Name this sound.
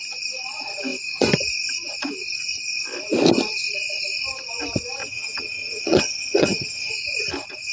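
stirring stick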